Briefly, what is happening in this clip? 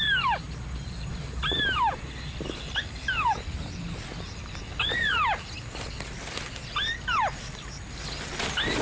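Rail ('burung tikusan') calls.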